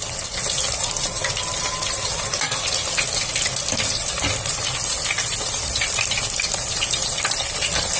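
Breaded chicken strips deep-frying in hot oil: a steady sizzle with many small crackles and pops.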